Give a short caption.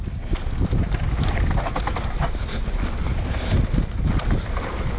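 Wind buffeting the microphone of a GoPro Hero 5 Session as a Production Privée Shan N°5 mountain bike descends a rough dirt trail at speed. The rumble is steady, with scattered rattles and knocks from the bike and tyres over bumps.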